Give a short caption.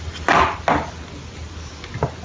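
Formula canisters knocking and scraping against a shelf and each other as a baby handles them.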